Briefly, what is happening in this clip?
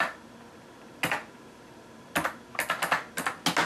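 Typing on a computer keyboard: irregular runs of key clicks with short pauses between them.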